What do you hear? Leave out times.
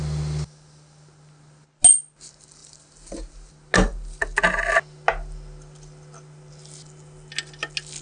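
Scattered metal clicks, taps and clinks of steel STEN submachine gun parts being handled and fitted together, with quiet gaps between.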